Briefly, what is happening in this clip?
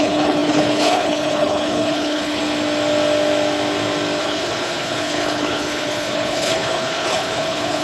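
Belt-driven rotary drum machine running, with its burner firing: a steady mechanical drone carrying a constant hum.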